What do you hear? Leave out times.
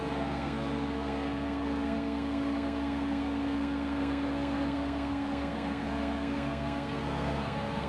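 A Sandvik DX680 crawler drill rig's Caterpillar C7 diesel engine running steadily under hydraulic load while the rig folds its drill boom down from upright.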